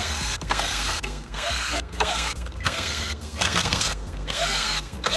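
Cordless drill backing screws out of a car radio's metal chassis. It runs in about eight short trigger pulses, each starting with a rising whine as the motor spins up.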